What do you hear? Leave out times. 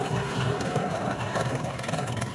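Tractor diesel engines running steadily, the Sonalika DI 35 labouring under a full load in soft ploughed soil where it is stuck.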